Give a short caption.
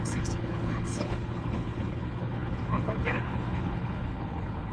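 Car cabin noise while driving at highway speed: a steady low drone of engine and tyres with a faint hum.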